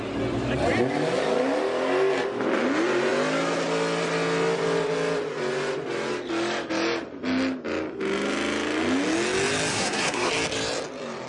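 Dodge Charger's HEMI V8 revving hard over and over during a line-lock burnout, its pitch sweeping up and holding high several times as the rear tyres spin and smoke. The sound drops off abruptly just before the end.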